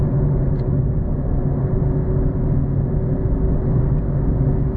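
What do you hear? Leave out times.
Nissan 370Z's 3.7-litre V6 droning at a steady highway cruise, with tyre and road noise, heard from inside the cabin.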